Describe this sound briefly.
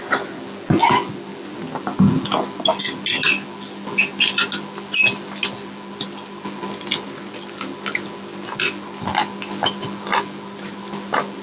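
Close-miked eating sounds: chewing, lip smacks and short wet clicks as tandoori chicken is pulled apart and eaten with the fingers, with one longer, louder throaty mouth sound late on. A faint steady hum runs underneath.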